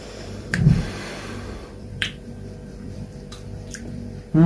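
A few sharp isolated clicks and a brief low rumble of handling noise about a second in, then near the end a man's short voiced 'mmm' as he tastes.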